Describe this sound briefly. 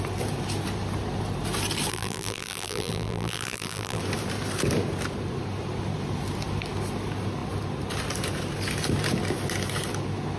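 Paper stuffing and tissue paper rustling and crinkling as they are handled, in two spells.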